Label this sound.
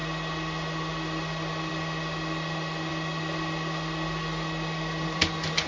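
charger fan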